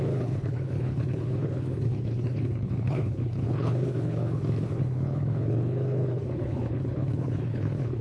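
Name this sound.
motorcycle engine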